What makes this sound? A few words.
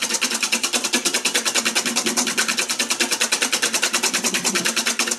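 whisk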